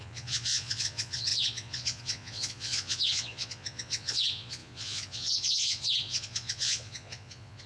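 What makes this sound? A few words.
songbird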